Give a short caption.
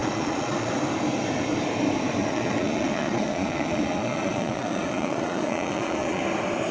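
A model jet's turbine engine running with a steady high whine.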